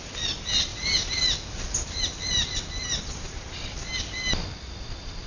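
A bird calling in a fast run of short chirps, each note dipping in pitch, for about four seconds. The calls cut off abruptly about four seconds in, leaving a faint steady high tone.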